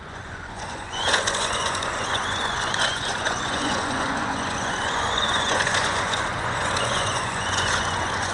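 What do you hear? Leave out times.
Small 1/18-scale electric RC short course truck driving on loose gravel: its brushed motor whines, rising and falling with the throttle, over the hiss and crunch of its tyres spinning in the stones.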